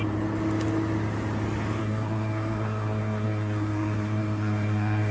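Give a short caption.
Caterpillar 385C L hydraulic excavator's diesel engine running steadily under load as the machine digs and loads a dump truck, a constant low hum with a mechanical rumble over it.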